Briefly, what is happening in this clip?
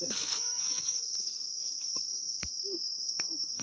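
Steady, high-pitched drone of insects.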